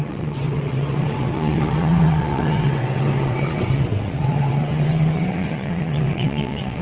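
A vehicle engine running with a steady low hum that stops about six seconds in. A small bird chirps a quick run of about five notes near the end.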